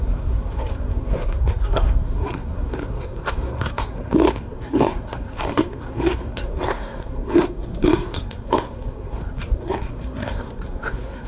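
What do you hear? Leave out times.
A person eating.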